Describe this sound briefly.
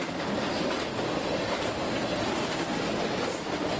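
Intermodal freight train cars rolling past, carrying trailers and double-stacked containers: steel wheels running on the rails with a steady rumble and repeated clickety-clack over the rail joints.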